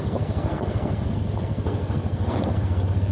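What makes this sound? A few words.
motor scooter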